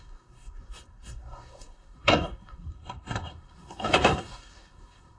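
Hand handling of a drill bit at a bench drill press that is not running: a few light clicks, then two short, harsh scraping rubs, about two and four seconds in.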